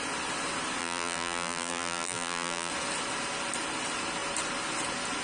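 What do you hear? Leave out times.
A plastic courier pouch being slit open with a utility knife: a few sharp clicks and rustles over a steady background hiss.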